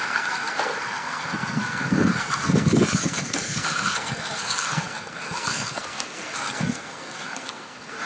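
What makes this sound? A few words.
RC crawler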